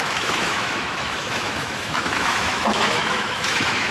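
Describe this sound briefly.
Ice hockey rink ambience: skate blades scraping and hissing on the ice over a steady wash of rink noise, with a few sharp clacks of sticks and puck.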